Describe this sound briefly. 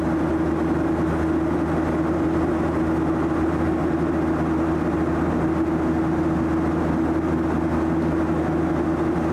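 Cabin noise inside a Boeing 737-800 in flight: the steady drone of its CFM56 turbofan engines and airflow, with a constant hum.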